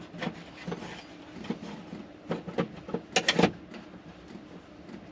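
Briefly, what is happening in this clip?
Irregular light clicks and knocks of hands working at a small fitting on a wood-panelled wall.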